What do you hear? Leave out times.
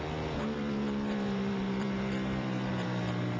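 Onboard sound of a racing motorcycle's engine at full race pace, the revs climbing through the gears and falling sharply on downshifts for the corners several times.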